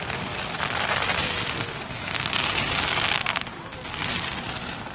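A row of ground fountain fireworks spraying sparks with a steady rain-like hiss and crackle, swelling about halfway through and easing off near the end.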